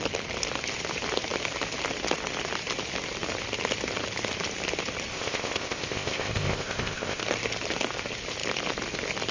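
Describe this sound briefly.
Steady rain falling on a surface, a dense patter of individual drops over an even hiss.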